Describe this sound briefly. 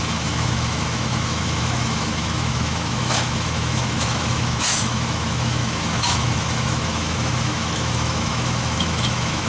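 Steady low machine hum with a slow, even pulse throughout, and a few sharp metal clicks and taps from hand tools working on a small engine being assembled.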